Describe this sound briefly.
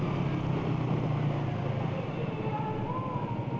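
Suzuki Satria F150 fuel-injected single-cylinder motorcycle engine running while riding, with wind and road noise.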